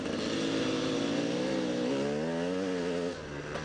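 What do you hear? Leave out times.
Dirt bike engine running hard under the rider, its revs climbing and dropping back several times as it accelerates along the track.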